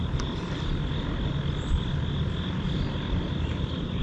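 Steady outdoor background: a low, even rumble with a thin, steady high drone above it, and a couple of faint ticks near the start.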